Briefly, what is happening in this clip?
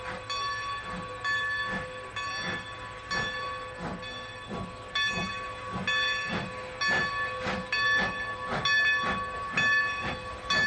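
Baldwin 2-10-0 steam locomotive No. 90 working under load, its exhaust beating in a steady rhythm.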